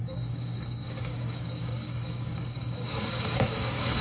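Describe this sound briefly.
Craftsman cordless drill starting to bore a pilot hole up through an RV ceiling panel.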